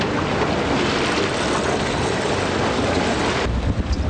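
Steady rushing noise of wind and sea aboard an open boat, with wind buffeting the microphone. About three and a half seconds in the hiss drops off suddenly and a lower, gusty wind rumble takes over.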